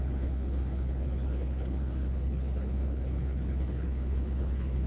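Airport apron bus running, a steady low engine rumble heard from inside the bus.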